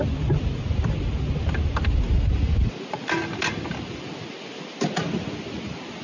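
Sharp metal clicks from a 9.9 hp Yamaha outboard's tilt mechanism and kicker bracket as the tilted-up motor is released and lowered: two clicks close together a little past two and a half seconds in, then two more about a second and a half later, and a last one near the end. A low rumble runs under the first half and stops abruptly.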